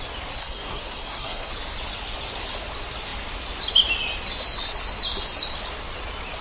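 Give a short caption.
Birds chirping: short, high, falling calls in scattered clusters over a faint steady hiss.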